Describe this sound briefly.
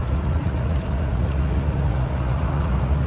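Distant rumble of an Airbus A320-214's CFM56 jet engines as the aircraft moves along the runway.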